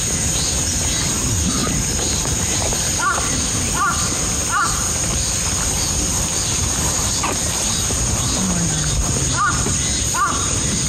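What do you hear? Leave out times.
Insects trilling steadily at a high pitch.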